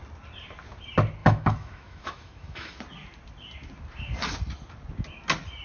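Knocking on a wooden front door: three quick raps about half a second in, then a few lighter knocks and clicks. Birds chirp faintly throughout.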